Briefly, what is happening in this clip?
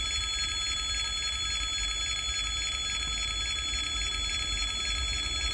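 EP20 electric locomotive hauling a passenger train approaching.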